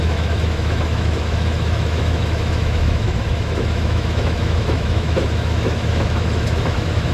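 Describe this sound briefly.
Deere 326D skid steer's diesel engine idling steadily after its broken-crankshaft repair.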